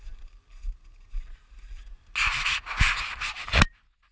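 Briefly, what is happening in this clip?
Footsteps crunching on snow at a walking pace.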